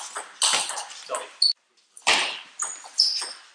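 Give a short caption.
Table tennis rally: the ball clicking off bats and table in quick, irregular succession, each hit echoing in the sports hall.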